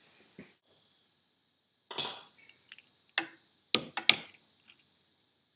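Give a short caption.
Scattered metal clinks, taps and rattles as a drill bit and chuck are handled on a drill press, with the motor off.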